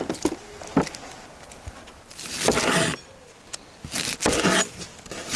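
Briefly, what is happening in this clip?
Chef's knife slicing a red onion on a wooden cutting board. Crunchy strokes through the onion come first.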